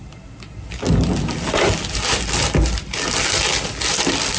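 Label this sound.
packaging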